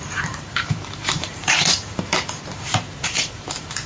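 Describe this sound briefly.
A deck of tarot cards being shuffled by hand: faint, irregular card snaps and slaps.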